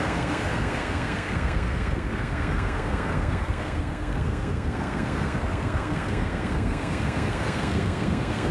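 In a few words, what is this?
waves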